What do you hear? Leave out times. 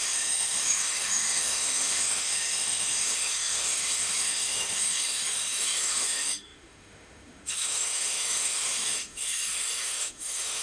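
Steel cleaver blade ground against a bench grinder's abrasive wheel.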